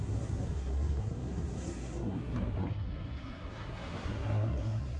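Sportfishing boat underway: wind rushing over the microphone and water churning along the hull, over a steady low engine drone.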